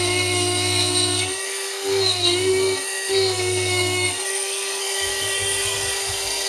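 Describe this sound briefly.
Dremel rotary tool running at high speed with a steady high whine as its bit carves wood.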